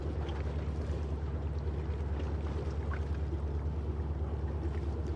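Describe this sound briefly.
Geared container ship passing at canal speed: a low, steady engine drone under the rush of water along the hull and in its wake.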